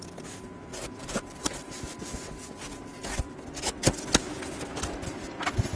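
Cardboard shipping box being cut open with a small box cutter and handled: faint scraping and rustling of cardboard and plastic wrap, with scattered taps and clicks, the loudest a little after four seconds in.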